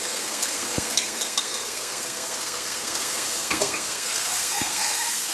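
Spice masala of fried onion and ginger-garlic paste sizzling in hot oil in a metal kadai as ground spices are stirred in with a metal spatula, which knocks against the pan a few times. This is the masala being fried (bhuna) in the oil.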